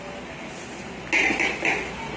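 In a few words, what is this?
plastic toy blocks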